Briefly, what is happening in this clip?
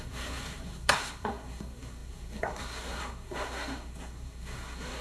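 Hand chisel scraping and paring wood inside a routed mortise, with a few sharp taps and clicks of the tool against the board.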